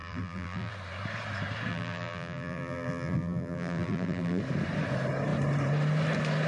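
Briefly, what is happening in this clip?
Off-road 4x4 engines revving hard under load as the vehicles drive up a loose dirt track, with gravel and tyre noise.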